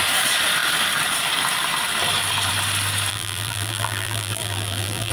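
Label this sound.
frying pan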